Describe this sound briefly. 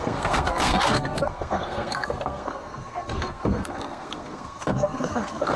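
Kayak paddling in fast-moving water: irregular splashes and sharp knocks of the paddle and hands against the kayak hull over rushing water.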